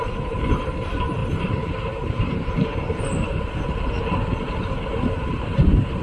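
Osprey Hooger Booger 26-inch mountain bike rolling along a concrete road: a steady rumble of tyres and wind on the rider-mounted microphone, with a faint steady hum through it. A single thump comes about six seconds in.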